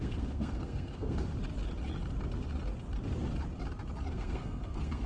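New York City subway train running at speed, heard from inside the car: a steady rumble of the wheels on the rails and the car's running noise. A faint steady whine comes in during the second half.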